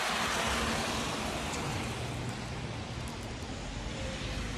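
Articulated city bus driving past close by on a wet, slushy street, the hiss of its tyres and its running gear loud at first and fading over the first couple of seconds as it moves away, leaving quieter street noise.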